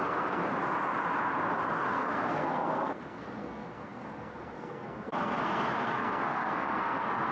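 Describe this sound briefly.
Distant road traffic.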